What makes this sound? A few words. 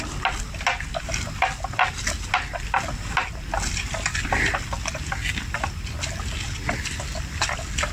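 water buffalo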